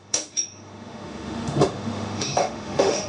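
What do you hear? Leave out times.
Scattered metal clanks, knocks and clinks as a lathe's three-jaw chuck is taken off the spindle nose with a chuck key and a collet chuck is fitted in its place, over a steady low machine hum.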